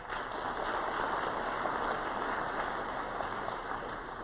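Audience applauding, building up right at the start and dying away near the end.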